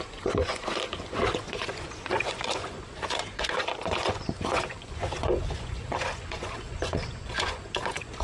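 Irregular clicks, snaps and knocks, a few each second, with no steady sound under them.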